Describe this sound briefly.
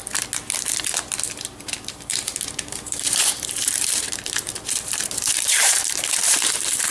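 A trading card booster pack wrapper being torn open and crinkled by hand. Irregular sharp crackles continue throughout.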